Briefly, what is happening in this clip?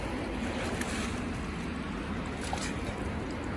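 Steady low rumble of wind on the microphone over water lapping, with a few faint splashes and knocks as a man hauls himself out of the river by a rope onto the boat's side.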